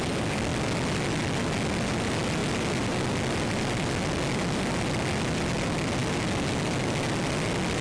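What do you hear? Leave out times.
Land speed racing car running at speed, heard from an onboard camera in its cockpit: a steady, loud, even rush of engine and wind noise with no change in pitch.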